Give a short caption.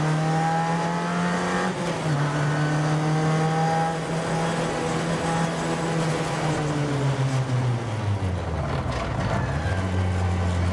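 Formula Ford single-seater's engine heard from the cockpit, pulling hard with its note climbing and changing gear.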